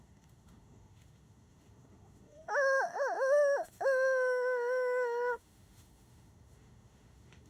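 Rooster crowing once, about two seconds in: a wavering first part, a brief break, then a long held final note that sags slightly in pitch.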